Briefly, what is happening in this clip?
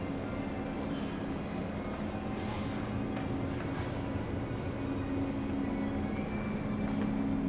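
Steady low drone of the car ferry Tokiwa Maru's engines heard inside the passenger cabin while under way, with a couple of steady low hum tones.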